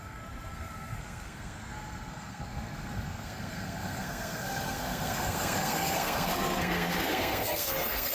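Tractor engine running, a low rumble that grows steadily louder over several seconds.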